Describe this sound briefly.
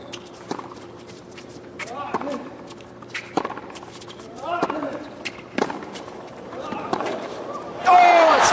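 A long tennis rally on a hard court.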